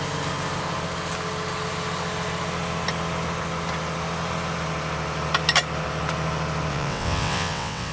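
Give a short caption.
Jeep Wrangler's engine running steadily at low revs.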